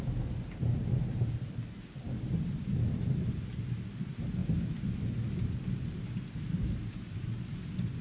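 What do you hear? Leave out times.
Thunderstorm.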